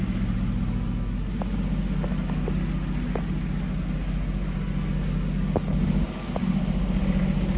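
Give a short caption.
1995 Mercedes S600's 6.0-litre V12 engine idling steadily, with a few faint ticks.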